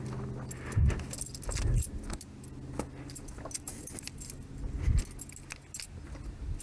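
Someone walking over a forest floor: a few soft footfall thumps, with many small clicks and light jingles from things carried as they walk, over a faint steady low hum.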